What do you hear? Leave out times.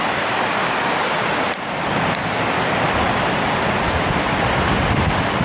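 Steady rush of a fast mountain river running in white water.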